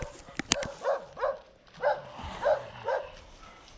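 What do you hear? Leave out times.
Dogs barking repeatedly, about a dozen short barks in quick runs of two or three.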